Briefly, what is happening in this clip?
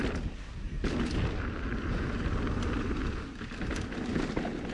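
Mountain bike riding fast down dirt singletrack, heard through a camera microphone: a steady, loud rumble of wind buffeting the mic, broken by frequent knocks and rattles of the bike over bumps.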